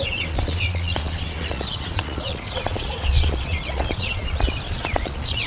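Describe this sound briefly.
Small birds chirping and trilling throughout, with scattered irregular clicks of steps on pavement.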